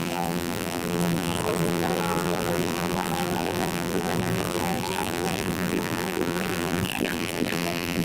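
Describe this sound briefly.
A Greater Swiss Mountain Dog chewing and biting into raw fish: faint, irregular crunches and clicks.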